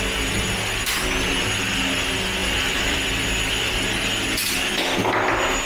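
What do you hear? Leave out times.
Spinning weapons of antweight combat robots whining steadily while the robots drive and clash.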